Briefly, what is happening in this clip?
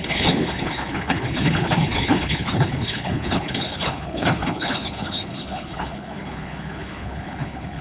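Hyundai 210 crawler excavator's diesel engine running steadily under load while the bucket digs, with knocks and long rattling stretches of stones and dirt scraping and pouring.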